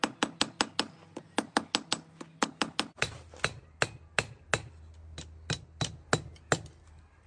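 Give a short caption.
Hand hammer striking red-hot steel held in tongs on an anvil.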